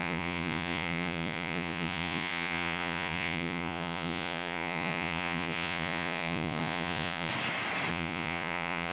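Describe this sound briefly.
Cambodia Angkor Air twin-engine jet airliner coming in to land, its turbofan engines giving a steady, continuous noise as it descends on final approach and reaches the runway.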